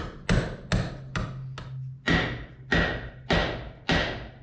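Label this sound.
hammer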